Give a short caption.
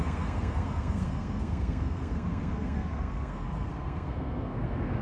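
Outdoor road traffic: a steady low rumble, with passing vehicles that swell and fade.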